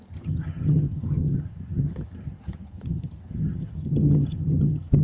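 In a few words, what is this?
horse hooves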